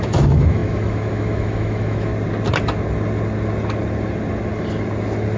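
Steady low mechanical hum, with one sharp thump about half a second in and a few light clicks near three seconds.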